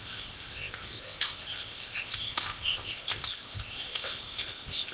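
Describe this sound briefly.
Small birds singing and chirping.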